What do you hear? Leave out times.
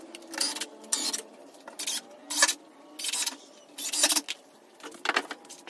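Irregular sharp knocks and clatter of plywood panels and tools being handled during cabinet frame assembly.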